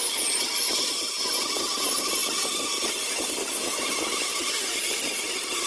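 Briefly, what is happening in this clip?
Handheld electric power sander running against the raised panels of a solid wood door, a steady whir with a high whine that wavers in pitch as it is worked over the wood.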